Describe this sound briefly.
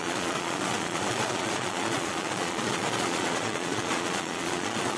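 Steady rain falling: an even, unbroken hiss of raindrops.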